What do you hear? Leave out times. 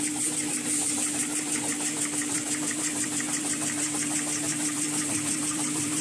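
Laminated N/Z-fold hand towel paper folding machine running.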